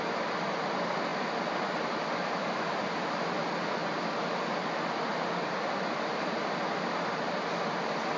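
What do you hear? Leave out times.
Steady rushing noise of an aircraft in flight heard from inside, the engines and airflow blending into an even roar during descent.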